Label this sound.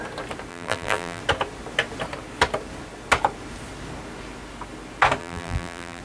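computer keyboard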